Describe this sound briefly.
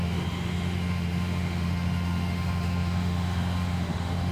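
Heavy diesel engines running steadily: a Hyundai dump truck raising its bed to tip a load of soil.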